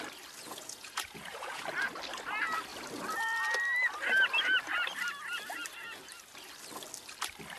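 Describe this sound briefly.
A flock of birds calling.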